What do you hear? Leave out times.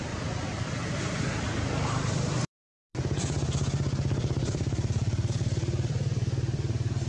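An engine running steadily close by, like a motorbike or other road vehicle idling, with a low even hum.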